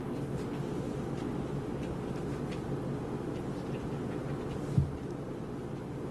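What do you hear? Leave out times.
A steady low rumble, like a vehicle or machinery running, holding an even level throughout.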